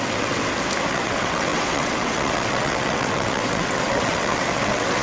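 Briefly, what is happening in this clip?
Hurricane wind and storm surf, a steady, even rush of noise with no let-up.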